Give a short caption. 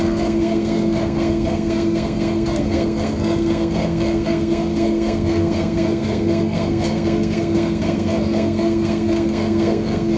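Steady, loud machinery drone from the ferry's engines, a low hum with a slightly pulsing tone over it, unchanging throughout.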